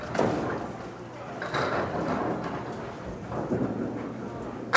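Candlepin bowling: a small candlepin ball rolling down the wooden lane with a continuous low rumble, and a few soft knocks early on. Crowd chatter in a large hall runs underneath.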